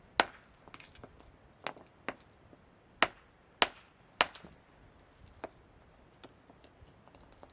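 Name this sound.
hammer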